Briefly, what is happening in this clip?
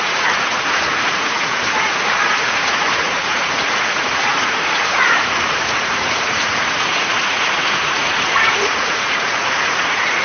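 Heavy rain pouring steadily onto pavement and leaves, an even, unbroken hiss.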